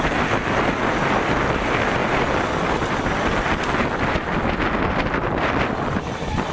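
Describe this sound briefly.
Wind buffeting the microphone and tyre rumble from an electric mid-drive mountain bike riding fast over a dirt trail, loud and steady.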